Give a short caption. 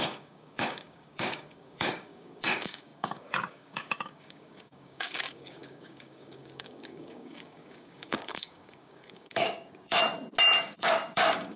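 Hammer blows smashing a cheap cell phone against concrete.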